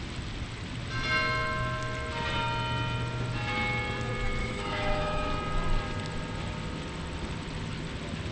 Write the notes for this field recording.
Recording focused on bugs in a bush between the plaza and street. Audible sounds of people and cars passing, and nearby fountain.